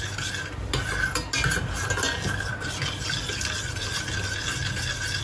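A spoon stirring sugar water and spice tempering in a small stainless steel saucepan, clinking and scraping against the pan a few times in the first half, then stirring more quietly.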